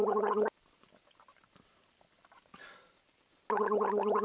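A man gargling water: a steady low voiced note bubbling rapidly through water held in the mouth. One gargle cuts off under a second in, and a second starts near the end, with near quiet between.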